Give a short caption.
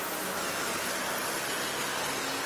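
Birds chirping over a quiet outdoor background.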